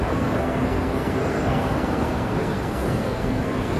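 Steady low rumble of a shopping mall's indoor background noise, an even hum with no distinct events.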